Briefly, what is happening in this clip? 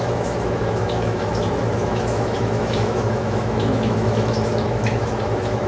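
Bread balls deep-frying in hot oil in a wok: steady sizzling with scattered crackling pops, over a steady low hum.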